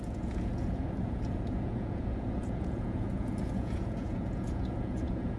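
A man chewing a big bite of burger with kettle chips in it, with a few faint crunches, over a steady low hum in a car's cabin.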